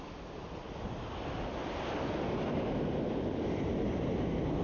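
Ocean surf washing on the beach, a steady rush that builds louder over the first few seconds, with wind buffeting the microphone.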